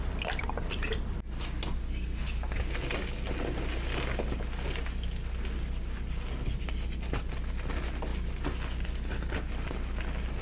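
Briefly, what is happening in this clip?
Hands crushing and squeezing reformed gym chalk into powder: soft, irregular crumbling crunches and squishes.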